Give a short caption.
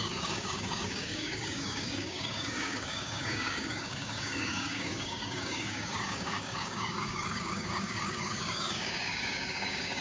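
Gas blow lamp flame burning with a steady rushing, rumbling noise, played on a frozen plastic boiler condensate pipe to thaw the ice blocking it.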